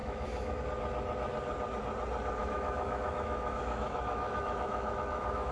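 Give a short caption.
Model freight train running past on layout track: a steady rolling hum and rumble from the cars and locomotive.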